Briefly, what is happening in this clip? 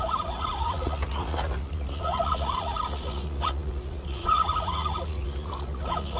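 Spinning reel being cranked to wind in line.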